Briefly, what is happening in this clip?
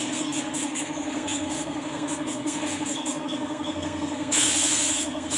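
Gravity-feed air spray gun hissing as paint is sprayed onto a car's body panels: short bursts and a quick run of trigger taps.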